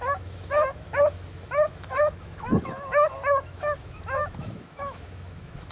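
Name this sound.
beagle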